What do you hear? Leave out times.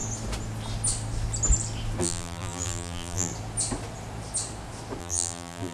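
Small bird calling over and over.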